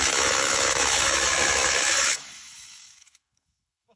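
Handheld belt-fed rotary-barrel minigun firing a long continuous burst, the shots so fast they merge into one loud buzzing roar. It cuts off suddenly about two and a half seconds in, leaving a short fading tail.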